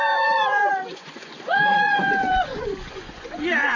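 Several voices shouting long, drawn-out calls together, one held call after another, with water splashing under them about two and a half seconds in.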